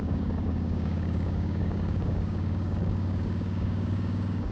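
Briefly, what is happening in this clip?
Motorcycle engine running at a steady cruising speed under a rushing noise of wind and road.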